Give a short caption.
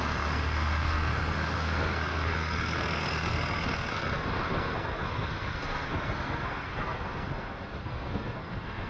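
Motorcycle engine under way, with wind rushing over the microphone.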